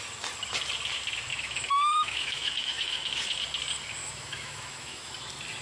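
A baby macaque gives one short, slightly rising coo about one and a half seconds in, the loudest sound here. Beneath it runs a faint, steady high buzz of insects.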